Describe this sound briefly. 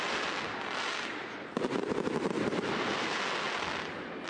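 Professional fireworks display: a dense, continuous crackling from crackle-star shells.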